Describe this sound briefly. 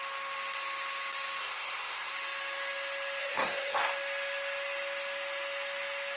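Dremel rotary tool with a metal cut-off wheel running at high speed with a steady high whine.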